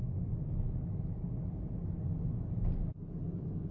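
Car road and engine noise heard from inside a moving car's cabin: a steady low rumble, with a brief sudden drop about three seconds in.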